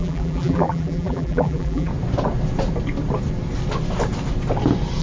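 A person drinking water in quiet sips, with a few faint, soft swallows spread through a low background.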